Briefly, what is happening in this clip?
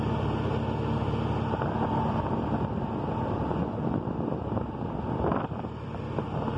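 Steady hum and rush of a Ford van's idling engine and its electric condenser fans running on high speed. The fans are held on high because the A/C pressure transducer is unplugged.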